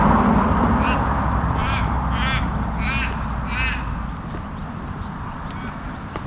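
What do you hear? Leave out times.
A car driving past on the road.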